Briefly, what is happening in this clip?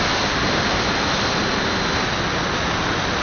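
HobbyKing Walrus electric RC plane in flight: steady wind rush over the wing-mounted camera, with the thin high whine of the electric motor and propeller, which shifts slightly in pitch a few times.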